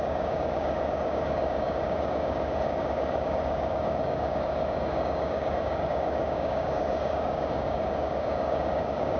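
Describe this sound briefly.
A diesel train engine idling steadily, with a constant whine over a low rumble.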